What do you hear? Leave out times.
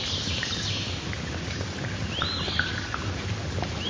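Field-recorded soundscape.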